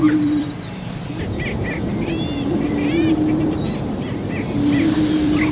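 Male greater prairie chickens booming: low, hollow moaning notes about a second long, made with their inflated orange neck air sacs, repeated every two to three seconds. Short higher calls come over them from the birds on the lek.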